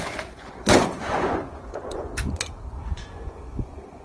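A single shotgun shot fired at a clay target, loud and sharp, about half a second in, with a brief echo trailing after it.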